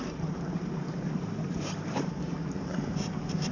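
Boat motor running steadily at low speed as the boat is brought onto its trailer, with wind buffeting the microphone and a few light knocks.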